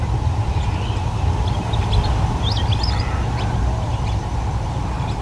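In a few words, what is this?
bird ambience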